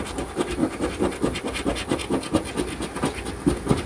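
A large coin scraping the coating off a paper lottery scratch-off ticket in quick, even, back-and-forth strokes, several a second.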